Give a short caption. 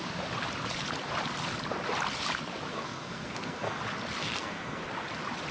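Footsteps wading through shallow water and mud, a string of irregular splashes and sloshes over a steady background hiss.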